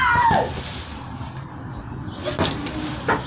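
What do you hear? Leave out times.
Punches landing on a hanging heavy bag: an irregular string of sharp hits, some in quick flurries of two or three. Short voice sounds and children's voices come and go behind them.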